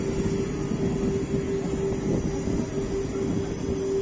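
Passenger train in motion: a steady rumble of coach wheels on the track, with a constant high hum over it.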